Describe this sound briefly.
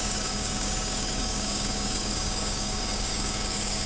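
Steady helicopter engine and rotor noise heard from inside the cabin, a constant mechanical drone with a fast rhythmic throb.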